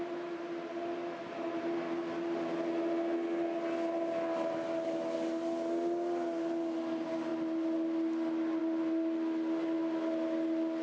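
Motorboat engine running at high speed up the stream, a loud steady drone that grows over the first two seconds. Its pitch drops slightly about six and a half seconds in as the boat passes.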